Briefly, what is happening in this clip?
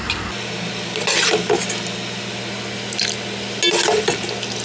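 A metal ladle clinking against a metal bowl and glass jars while hot jam is ladled into the jars: about nine separate clinks at uneven intervals, some with a short ring.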